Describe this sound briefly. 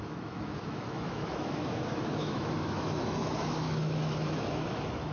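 Vehicle and road noise.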